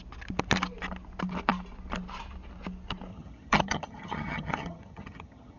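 A run of irregular sharp clicks and knocks, the loudest a little under three and a half seconds in, over a low hum: handling noise from hands and gear at the pipe connections.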